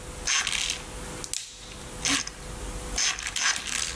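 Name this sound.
valve keepers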